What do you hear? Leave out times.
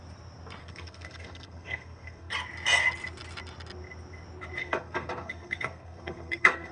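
Metal clinks, taps and scrapes as the cylinder of a 150cc GY6 engine is worked off its long head studs and over the piston.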